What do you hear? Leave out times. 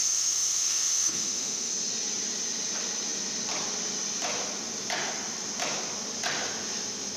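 CNC plasma torch cutting steel plate.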